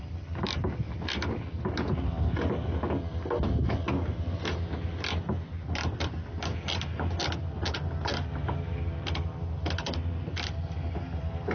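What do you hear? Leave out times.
Hand socket ratchet clicking in runs as a bolt is turned, with scattered knocks and clicks of the socket and extension being handled.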